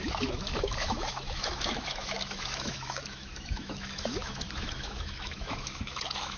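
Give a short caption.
Small waves lapping and splashing against the side of a fishing boat, a patter of small irregular splashes over a low steady hum.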